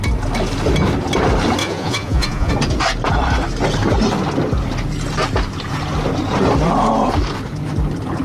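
Water sloshing and splashing against a small boat's hull, with irregular clicks and knocks throughout and a louder stretch about six and a half seconds in.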